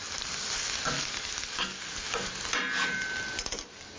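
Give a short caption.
Sliced yellow onions sizzling in oil in a small frying pan as they soften, stirred with metal tongs that click and scrape against the pan.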